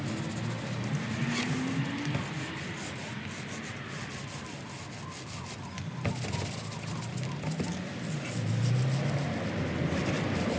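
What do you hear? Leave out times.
Small foam paint roller rubbing and scraping faintly over a caravan's aluminium side panel, under a low background hum whose pitch wanders.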